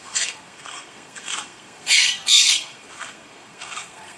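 Small green parakeets calling with harsh, screeching squawks. Two loud squawks come close together about two seconds in, with fainter calls scattered around them.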